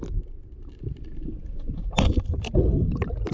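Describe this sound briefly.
Muffled underwater rumble and gurgling water heard through a submerged camera.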